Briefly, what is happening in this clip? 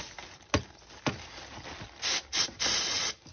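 Shop towels rubbing and wiping around the throttle body opening of an intake manifold, being cleaned with brake parts cleaner.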